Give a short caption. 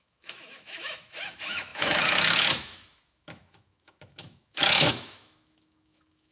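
Cordless drill driving screws up through a drywall ceiling panel into the joists. Faint handling clicks come first.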